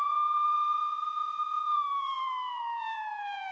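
Police siren wail: one long tone that starts abruptly, climbs slightly and holds for about two seconds, then slowly falls in pitch.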